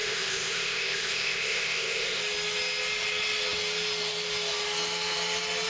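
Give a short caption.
Handheld angle grinder running steadily against a leaf-spring steel blade, a steady whine with grinding hiss.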